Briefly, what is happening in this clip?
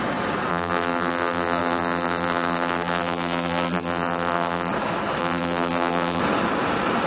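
A few light clicks of tools.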